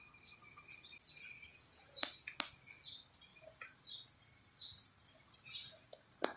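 A child's sneakers scuffing and shuffling on a tiled pavement during boxing footwork drills: a run of short scrapes, with three sharp taps, two close together about two seconds in and one near the end.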